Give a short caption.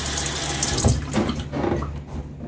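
Bathroom sink tap running with splashes as cool water is splashed onto the face for shaving prep.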